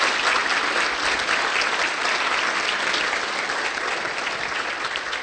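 Audience applauding, a roomful of people clapping, dying away near the end.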